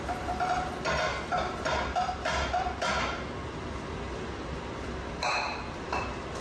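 Kitchen utensils knocking against cookware in a quick run of taps, then two sharp, ringing metallic clinks a little over a second apart near the end.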